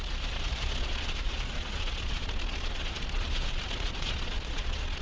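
Car driving on a wet dirt road, heard from inside the cabin: a steady low rumble of engine and tyres with rain hitting the windshield.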